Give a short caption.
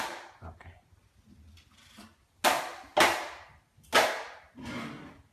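A drywall finishing blade scraping and clacking against a mud hawk as joint compound is loaded and worked: a series of sharp scrapes, about six of them loud, each trailing off quickly.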